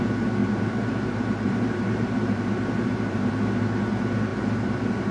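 Steady background hum and hiss with a couple of faint constant tones, like a fan or other small machine running in the room; nothing changes throughout.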